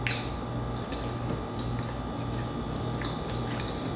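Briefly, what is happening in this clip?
Close-miked mouth sounds of eating crispy pata (deep-fried pork leg) with rice.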